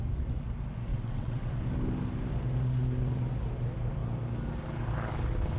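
Beechcraft T-34 Mentor's piston engine and propeller droning in an aerobatic display, with a clearer engine note for a second or two in the middle.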